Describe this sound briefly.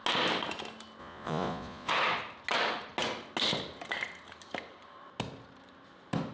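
Hatchet chopping and splitting a log into kindling on a wooden chopping block.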